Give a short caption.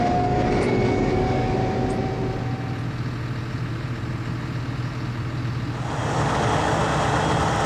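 Heavy diesel engines in a run of cut-together clips.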